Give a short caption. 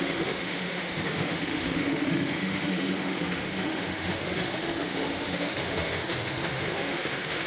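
Several vintage Märklin model trains running at once, a steady mix of small electric motors and wheels rolling over metal track.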